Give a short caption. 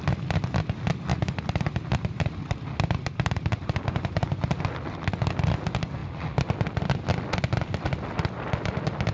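Aerial fireworks display.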